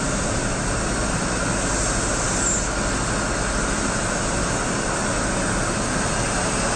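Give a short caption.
Nilgiri Mountain Railway steam locomotive moving slowly past at close range: a loud, steady hiss of steam over the low running noise of the locomotive and train.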